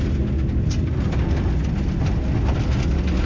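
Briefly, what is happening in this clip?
Rally car engine driven hard, its pitch repeatedly climbing and dropping through gear changes, heard from inside the cabin. Frequent clicks and knocks of gravel strike the car over the steady road noise of the loose, icy gravel surface.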